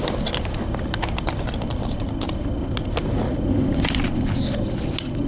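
Light clicks and rustles of feather fletching being handled on an arrow shaft while the feather ends are trimmed with a knife, with two sharp snaps about four and five seconds in.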